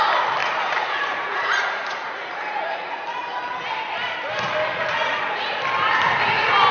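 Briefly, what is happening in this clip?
Volleyball rally in a large gym.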